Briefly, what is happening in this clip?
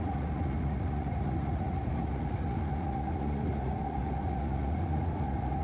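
LA Metro C Line light-rail train running at steady speed, heard from inside the passenger car.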